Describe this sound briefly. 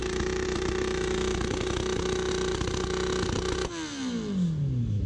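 Motorcycle engine running at steady revs.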